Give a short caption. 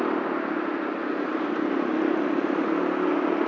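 Yamaha Mio Soul scooter's single-cylinder four-stroke engine running under throttle as it pulls away through traffic.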